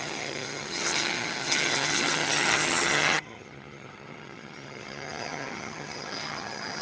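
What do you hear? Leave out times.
F-7MB fighter jet's single turbojet engine on a low pass.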